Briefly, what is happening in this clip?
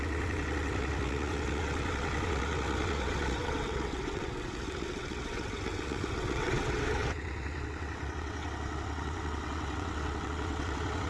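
Fiat 480 tractor's three-cylinder diesel engine running steadily while the tractor pushes soil with its front blade.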